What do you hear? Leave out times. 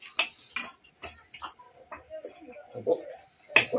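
Eating sounds: irregular wet clicks and smacks of people chewing rice and chicken curry eaten by hand from steel plates.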